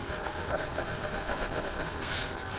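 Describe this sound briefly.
Pencil scratching and rubbing on drawing paper in short runs of quick back-and-forth strokes as lines are gone over and thickened.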